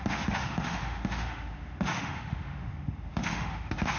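Scattered blank gunfire from a WWII battle reenactment: about nine sharp cracks at irregular intervals, bunched near the start and again near the end, over a steady low rumble.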